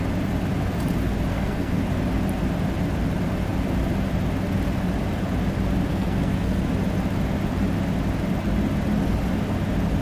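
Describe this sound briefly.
A steady machine hum with a low drone, unchanging throughout.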